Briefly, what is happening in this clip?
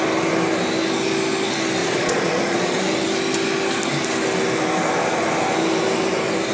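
Carpet Pro commercial upright vacuum cleaner running steadily as it is pushed over carpet, a constant motor hum with airflow noise.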